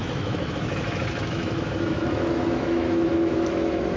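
Street traffic with a motor vehicle engine running close by, its hum growing louder about three seconds in.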